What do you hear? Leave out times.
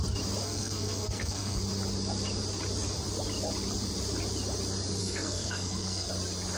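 Steady high-pitched drone of an insect chorus.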